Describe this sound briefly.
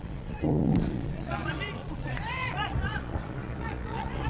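Live sound from an outdoor football pitch: players shouting during play.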